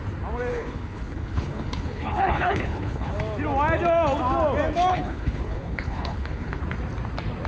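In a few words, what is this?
players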